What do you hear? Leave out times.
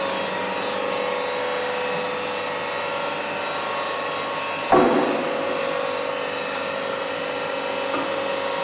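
Double decoiler's hydraulic power unit running with a steady hum made of many fixed tones.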